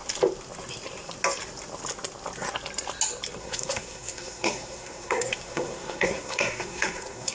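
Thick chilli sauce simmering and reducing in a pan: faint, irregular plops and pops of bubbles bursting at the surface.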